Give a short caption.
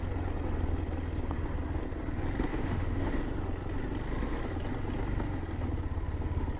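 KTM adventure motorcycle's single-cylinder engine running steadily at low speed over a rough, stony dirt track, with a few light knocks and clatters from the bumps.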